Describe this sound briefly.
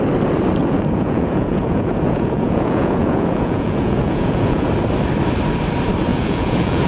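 Boeing 777-300ER's GE90-115B turbofans at takeoff power during the takeoff roll, a loud steady rumble.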